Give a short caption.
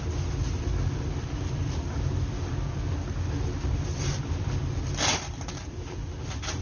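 Steady low hum of a running electric fan motor, with short rustles and clicks of a padded slimming belt being handled and fastened around the waist.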